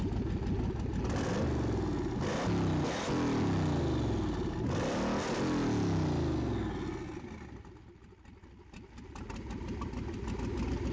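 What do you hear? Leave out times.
Banks twin-turbocharged hot rod engine running steadily.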